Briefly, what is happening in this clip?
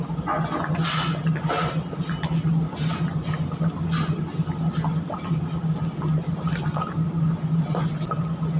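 Thick black bean sauce bubbling in a large stainless steel pot, with scattered pops and the clink of a metal ladle against the pot, over a steady low hum.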